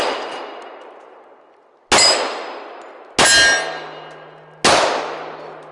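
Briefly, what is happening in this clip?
Seven shots from a Colt 1911 .45 ACP pistol, fired at an uneven pace with a long pause before the last one.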